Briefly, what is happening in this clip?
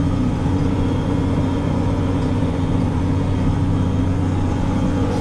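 John Deere 4240 tractor's six-cylinder diesel engine running steadily under load, heard from inside the cab while it pulls a three-point roller crimper through rye at a slow field speed.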